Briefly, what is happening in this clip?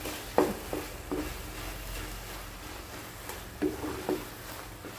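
A wooden spatula stirring thick chili-and-garlic paste in oil in a nonstick frying pan, with irregular soft knocks and scrapes against the pan over a faint steady sizzle.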